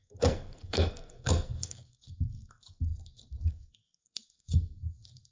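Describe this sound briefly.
Thick green slime being stretched, pressed flat and folded by hand, crackling and popping in a quick string of sharp clicks.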